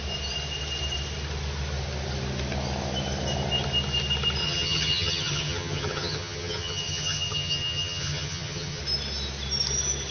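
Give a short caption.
Birds calling.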